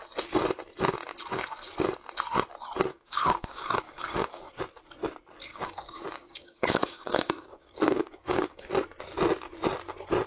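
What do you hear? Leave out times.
Biting and chewing a hard, brittle, translucent purple snowflake-shaped treat.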